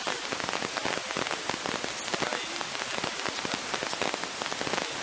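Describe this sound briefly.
Dense, steady crackling noise, like many small ticks close together, with a man's voice faint underneath it.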